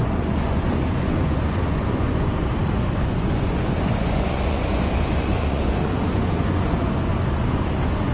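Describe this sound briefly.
KTM 1290 Super Adventure's V-twin engine pulling along the road, its pitch rising and falling with the throttle through the bends, under a heavy rush of wind on the microphone.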